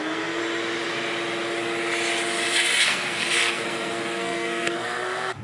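Handheld vacuum motor spinning up with a rising whine that settles into a steady hum and hiss, sucking up cast iron chips and dust; it cuts off suddenly near the end.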